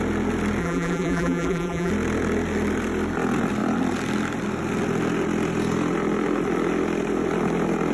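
Homemade pool ball polisher running: its electric motor hums steadily while it oscillates and spins the pool balls in a carpet-lined bucket. A brief louder rough noise comes about three and a half seconds in.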